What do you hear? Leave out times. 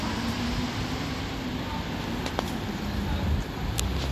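BMW M2's engine pulling away at low speed.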